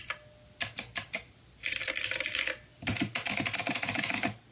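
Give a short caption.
MakeID Q1 thermal label printer printing a label. A few scattered clicks come first.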